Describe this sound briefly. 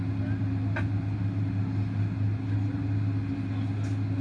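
Steady low drone inside a Boeing 777-200 cabin on the ground: the aircraft's engines and air system running as one hum.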